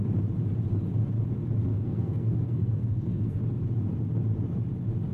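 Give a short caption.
Airbus A330-200 cabin noise during the climb after takeoff: a steady, loud, low rumble of the jet engines and airflow heard through the fuselage.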